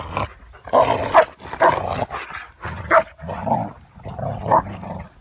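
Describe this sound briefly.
Two dogs at play, a Black Russian Terrier with a husky-type dog, barking.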